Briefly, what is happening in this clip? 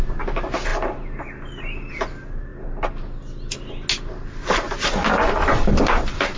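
Clicks, knocks and rustling of hands working with cables and a hand tool.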